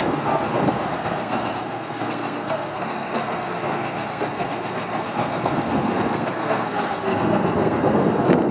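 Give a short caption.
Heavy diesel engine of a Cat 992 wheel loader running steadily as it tows a chained 50-ton Grove crane.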